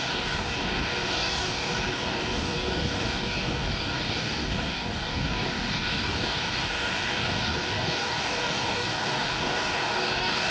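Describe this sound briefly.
Airbus A320-family airliner's jet engines running at taxi power as it rolls slowly along the runway.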